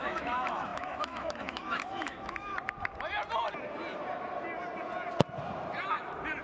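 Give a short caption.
Footballers' voices calling and shouting on the pitch.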